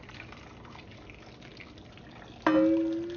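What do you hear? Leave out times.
Beef broth poured from a stainless steel saucepan into a braiser of lamb shanks and vegetables, trickling and splashing.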